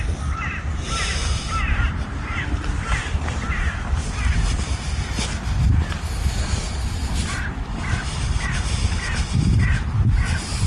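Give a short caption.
A flock of crows calling over and over, many short caws overlapping through the fog.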